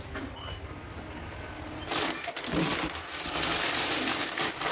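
Black plastic bag being handled, rustling and crinkling loudly, beginning about two seconds in after quieter room sounds.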